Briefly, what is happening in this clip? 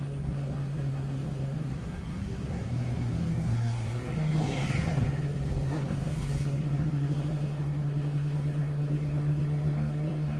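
Motorboat engine running steadily at cruising throttle.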